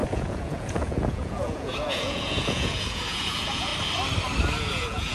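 A Bentley Bentayga SUV moving slowly past, its low engine and road rumble mixed with crowd chatter and wind on the microphone. A steady hiss joins in from about one and a half seconds in until near the end.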